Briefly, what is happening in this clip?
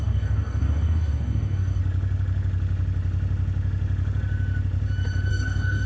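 Can-Am Outlander quad's engine running steadily at low speed as the machine creeps down a grassy dirt track.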